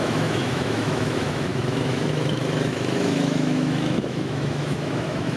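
Street traffic of motor scooters and a car passing: a steady hum of small engines, strongest from about two seconds in and dropping off sharply just after four seconds.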